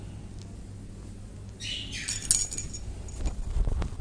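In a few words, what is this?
conure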